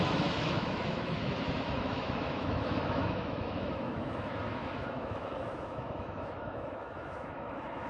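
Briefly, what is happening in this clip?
Airbus A319 jet on final approach with gear down, passing low overhead.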